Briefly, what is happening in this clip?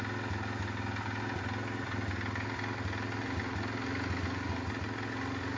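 Dinli 801 350cc ATV engine idling steadily, its idle set a little high.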